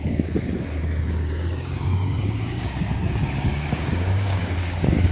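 Wind buffeting a phone's microphone outdoors: a low, irregular rumble.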